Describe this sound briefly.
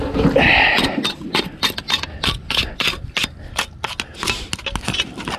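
A plastic scraper rasping over the painted steel fluke of a Danforth anchor to clear off crust and small barnacles.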